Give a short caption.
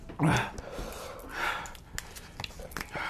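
Men groaning and breathing hard from the burn of an extremely hot chili-extract lollipop: three short groans that fall in pitch, with heavy breathing in between.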